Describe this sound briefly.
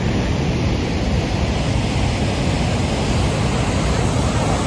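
Ocean surf breaking and washing up the shore as a steady, unbroken rush of waves and foam.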